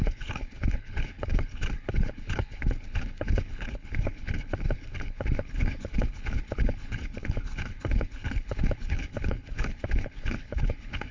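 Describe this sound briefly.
A runner's footfalls on grass at a fast running pace, jolting the camera he carries: rapid, regular thuds.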